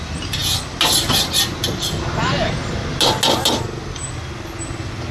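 Night street-food market ambience: a steady low hum of traffic under background voices, with a few sharp clinks of kitchenware, one about a second in and a quick cluster a little after three seconds.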